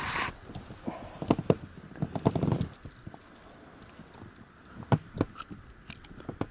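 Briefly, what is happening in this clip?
Handling noise around a freshly landed pike: irregular clusters of clicks, knocks and scraping.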